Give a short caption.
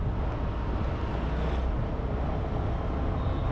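Steady low rumble of a vehicle on the move, engine and road noise, through town traffic.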